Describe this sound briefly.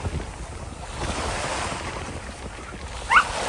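Small waves breaking and washing up on a sandy shore, with wind buffeting the microphone.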